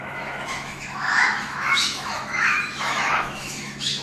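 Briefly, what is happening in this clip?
Yellow-crowned Amazon parrot squawking: repeated loud, harsh calls in bouts, some short and some drawn out.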